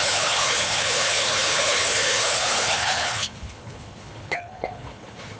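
Aerosol can spraying through a straw nozzle onto a newly fitted brake rotor: a steady hiss that cuts off sharply about three seconds in. About a second later come two light metallic clinks.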